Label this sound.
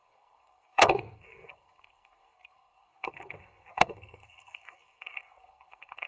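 paddle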